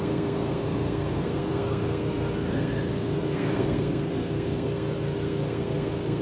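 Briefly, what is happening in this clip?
Air compressor running steadily for an airbrush: a constant motor hum with a fast, even pulse underneath.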